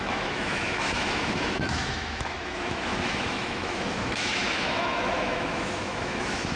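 Ice hockey rink sounds: skate blades scraping the ice, with a few sharp stick and puck knocks and a longer hissing skate scrape about four and a half seconds in.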